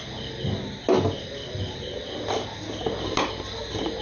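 A pressure cooker being opened once its steam has gone down: the whistle weight is lifted off and the lid is twisted loose, giving four sharp metal clicks and clanks, the loudest about a second in with a brief ring. A steady high-pitched hum runs underneath.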